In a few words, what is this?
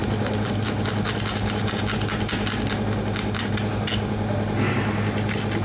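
comb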